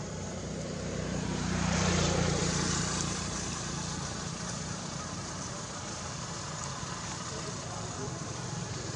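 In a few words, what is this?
vehicle engine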